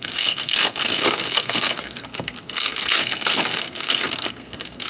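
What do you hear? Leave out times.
Trading cards and their foil pack wrappers being handled.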